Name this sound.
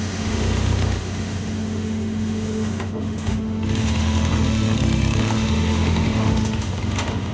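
excavator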